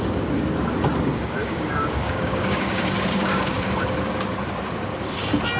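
City transit bus running with a steady engine hum, a short hiss near the end.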